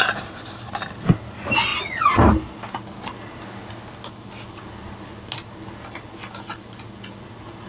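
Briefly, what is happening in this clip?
Hands rummaging through and handling draw lots: a run of small clatters and rustles.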